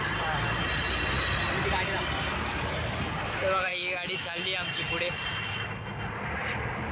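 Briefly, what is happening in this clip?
Road traffic and a vehicle's engine rumbling steadily under voices talking, heard from an open vehicle moving through city traffic.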